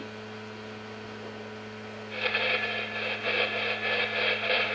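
Spirit box sweeping through radio stations: a steady electrical hum, then from about halfway through, choppy bursts of radio static, several a second.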